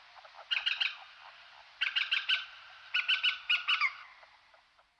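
Common moorhen calling: three quick runs of short, clipped notes, about one, two and three and a half seconds in, over a faint steady hiss.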